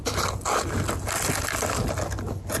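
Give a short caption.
Gloved hands scooping and sprinkling gritty potting soil while repotting a plant: irregular rustling and crunching.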